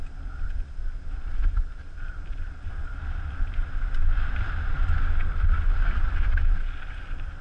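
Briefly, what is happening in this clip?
Wind buffeting the camera's microphone while a mountain bike rides fast down a dirt forest singletrack, with tyre and trail rumble and scattered clicks and rattles from the bike.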